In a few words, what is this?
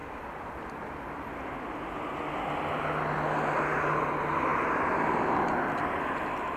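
traffic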